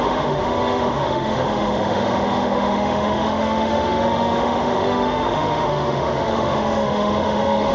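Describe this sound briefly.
Jr. Slingshot dirt-track race car's engine running hard, heard from the cockpit.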